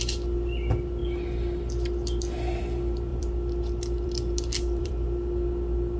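Metal 7.62×39 rifle cartridges clinking against each other in a hand: a short rattle at the start, then scattered light clicks as single rounds are picked out.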